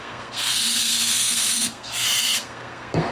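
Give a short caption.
Aerosol can of brake cleaner spraying in three hissing bursts.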